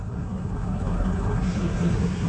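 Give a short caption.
Small single-cylinder four-stroke pit bike engines running on a dirt track, a steady engine drone with a few sharp clicks.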